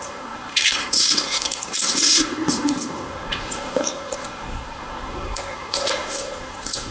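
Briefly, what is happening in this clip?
Garlic cloves being peeled and cut with a knife on a wooden chopping board: dry papery skin crackling and rustling in short scattered bursts.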